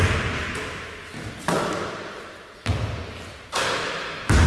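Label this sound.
basketball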